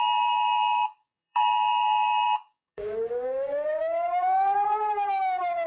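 The two-tone attention signal of an Emergency Alert System alert, sounding in two bursts of about a second each with a short gap. About three seconds in, another alert begins: a siren rising slowly in pitch for two seconds and then falling.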